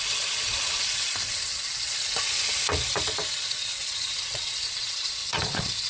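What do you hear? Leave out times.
Meat sizzling in a pan on a gas hob, a steady hiss, with sharp clinks of cutlery on a plate.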